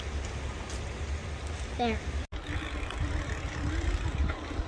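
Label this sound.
wind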